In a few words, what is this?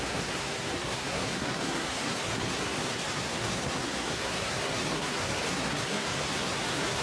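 static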